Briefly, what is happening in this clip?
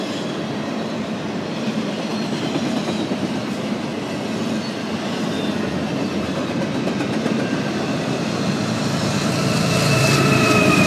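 CSX intermodal freight train rolling past.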